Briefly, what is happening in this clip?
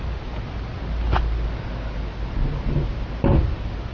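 Small circuit boards being handled on a tabletop: a series of light clicks and knocks as the boards are picked up, moved and set down.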